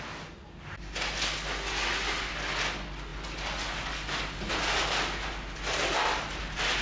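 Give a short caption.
Cotton cloth and baking paper rustling and crinkling as they are handled, unfolded and spread out on a wooden table.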